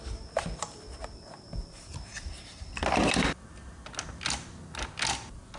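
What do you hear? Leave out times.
Handling noise from a plastic pistol-grip RC transmitter being turned over and fiddled with: scattered clicks, taps and light knocks.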